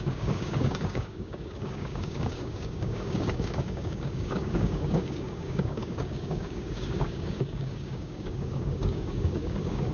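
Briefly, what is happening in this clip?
Car wash water spraying and drumming on a car, a loud uneven rushing with a heavy low rumble.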